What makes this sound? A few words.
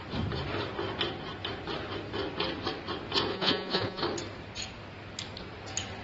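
metal fitting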